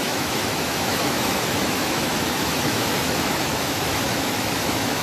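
Waterfall rushing: a loud, steady, even noise of falling water.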